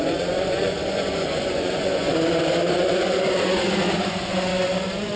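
Talon Hex hexacopter's six brushless motors and propellers spinning up for takeoff, a steady buzz with several pitches at once. It grows louder about two and a half seconds in as the craft lifts off the pavement, then eases a little in a low hover.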